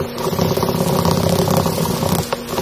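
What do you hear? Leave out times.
Sandpaper rubbed by hand over a carved red oak shift knob.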